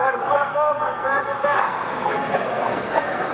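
Speech only: loud, indistinct shouting from men at the mat side, typical of coaches calling to grapplers, over the hubbub of a gym hall.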